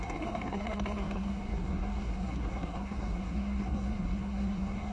nearby Milloja
Fresh ground water enters the oil shale mine and becomes polluted. Every year 25000m3 gets pumped out here, flowing into Milloja sediment lake nearby. Recorded with contact microphones from a pipe sticking out of the ground under the actual water pipes.